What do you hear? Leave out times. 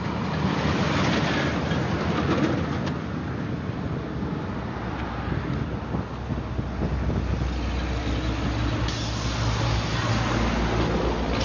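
Highway traffic passing close by: trucks and cars go by one after another, their engine drone and tyre noise swelling and fading with each pass, several times.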